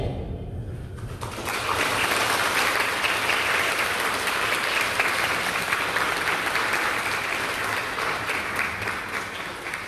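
Audience applauding: the clapping starts suddenly, swells to full strength within about two seconds, and thins out near the end.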